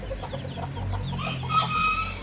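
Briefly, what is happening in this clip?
Chickens calling.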